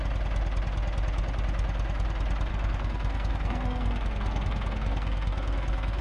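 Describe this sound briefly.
Ford 6610 tractor's four-cylinder diesel engine running at a steady speed, with a fast, even beat of firing strokes.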